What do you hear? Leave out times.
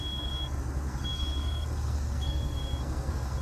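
Caterpillar 3406E inline-six diesel in a Kenworth T600 running steadily, heard from inside the cab.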